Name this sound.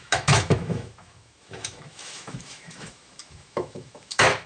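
hammer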